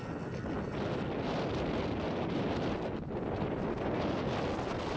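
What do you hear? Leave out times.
Skoda Fabia's engine running hard as the car is driven quickly through a cone slalom, with wind on the microphone.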